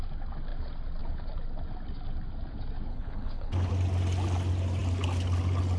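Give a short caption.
Boat motor running steadily at low speed with water splashing and trickling along the hull as the boat runs a trotline.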